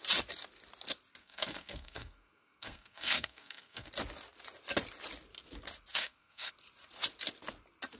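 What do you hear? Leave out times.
An irregular run of sharp cracks and tearing noises, coming in clusters with short pauses between them, over a faint steady high tone.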